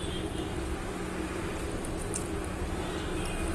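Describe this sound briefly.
A hand squishing and mixing cooked rice with wet curry on a steel plate, making soft wet squelching sounds with a few light clicks. A steady low hum runs underneath.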